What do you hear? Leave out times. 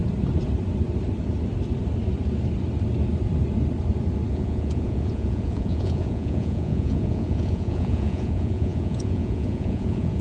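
Steady low rumble inside a parked car's cabin, with a few faint, sharp clicks scattered through it.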